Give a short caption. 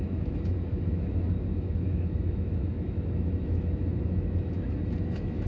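Jet airliner cabin noise heard from a window seat beside the engine on approach: a steady low roar of engine and airflow, with a thin steady tone running through it.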